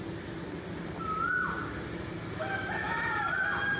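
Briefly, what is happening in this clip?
Roosters crowing, faint.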